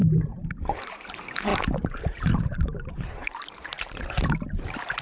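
Sea water sloshing and splashing against a phone camera held at the surface among waves, in irregular rushes with low thumps.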